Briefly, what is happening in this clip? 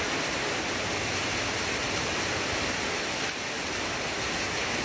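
Heavy monsoon rain pouring steadily onto tarpaulins, corrugated tin roofs and a flooded street, a dense unbroken hiss.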